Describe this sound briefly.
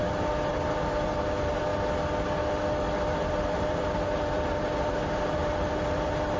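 Steady cockpit noise of a Boeing 737 Classic full flight simulator: simulated engine and airflow noise, an even rush with a steady hum of several tones, unchanging throughout.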